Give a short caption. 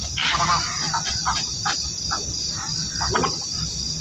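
Egrets calling: about a dozen rough calls at irregular intervals, some short and some drawn out.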